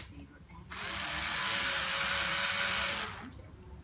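A sharp click, then about two and a half seconds of steady hissing noise that starts and stops sharply.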